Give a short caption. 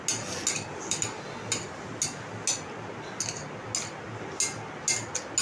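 Metal cutlery clinking and scraping on a ceramic plate while noodles are picked up.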